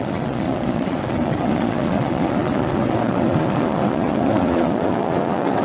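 Ridable miniature live-steam locomotive running at speed with its train, a quick even beat over a steady rumble, growing steadily louder as it approaches.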